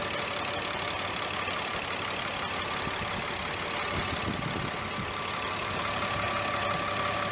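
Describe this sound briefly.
Caterpillar 3126 inline-six turbo diesel in a Freightliner FL70 truck idling steadily, with a thin steady whine over the engine sound.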